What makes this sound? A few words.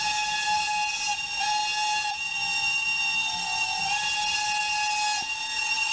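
steam whistle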